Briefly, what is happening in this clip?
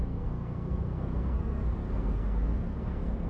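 Steady low rumble of a moving road vehicle, with a faint thin whine held through most of it.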